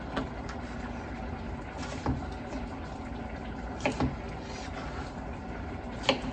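Chef's knife cutting a cucumber on a plastic cutting board: about six irregular, sharp taps of the blade hitting the board over a low, steady background hum.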